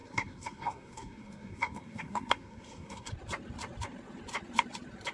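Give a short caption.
Kitchen work.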